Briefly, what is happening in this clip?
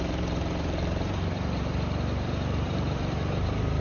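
Small engine of a Mokai motorized kayak running under way.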